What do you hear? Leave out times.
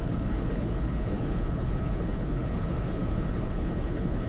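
Helicopter engine and rotor running steadily: a constant loud drone with a thin, steady high whine over it.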